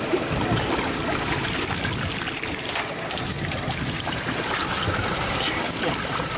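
Seawater splashing and trickling steadily as a hooked roosterfish thrashes beside the boat and is lifted aboard, water streaming off it.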